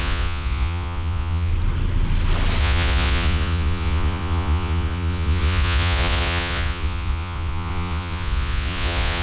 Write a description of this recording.
Recorded using a pair of DPA 4060s and Earthling Designs custom preamps into an H6 Handy Recorder